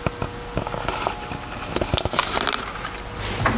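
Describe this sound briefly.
The fiberglass-bodied door of a 1965 Corvette Sting Ray being swung shut.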